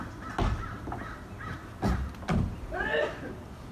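Two sharp thumps of feet stamping on a wooden deck during xingyi footwork, about two seconds apart, with an animal calling repeatedly in the background.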